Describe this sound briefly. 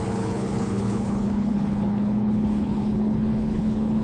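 Bass boat's outboard motor picking up speed.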